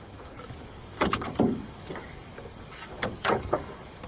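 A few knocks and thumps in a small boat in two clusters, about a second in and again about three seconds in, while a large blue catfish hanging from a fish gripper is handled and lowered to the deck.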